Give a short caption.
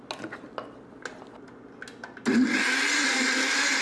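A few light clicks and knocks as the blender jar and lid are fitted.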